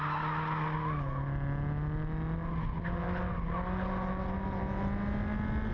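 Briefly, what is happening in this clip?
Small car's engine revving up and down under hard driving.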